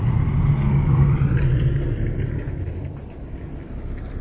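A diesel city route bus running as it pulls up to the stop and slows, its engine hum easing toward the end.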